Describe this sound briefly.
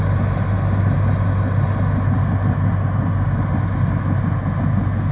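Tracked bulldozer's diesel engine running steadily as it works, a low even drone with a strong steady hum.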